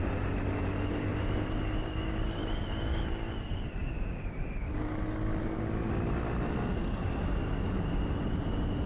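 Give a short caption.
Motorcycle engine running at road speed.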